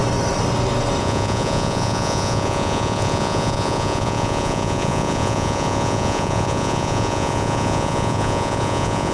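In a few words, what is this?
crow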